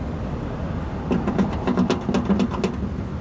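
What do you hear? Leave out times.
A fingertip rubbing and scraping over a scuffed door sill trim, in two spells of rapid, chattering scrapes, over a steady background hiss.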